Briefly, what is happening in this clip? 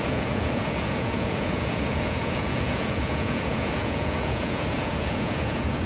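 Steady running noise inside a coach bus cruising at highway speed: engine drone and road noise, with a faint steady whine over it.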